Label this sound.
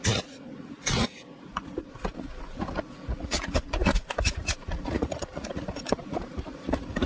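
welding arc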